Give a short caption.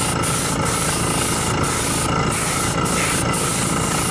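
Airbrush spraying Cerakote, a steady hiss of compressed air with many brief breaks as the trigger is eased off and on. A steady low hum runs underneath.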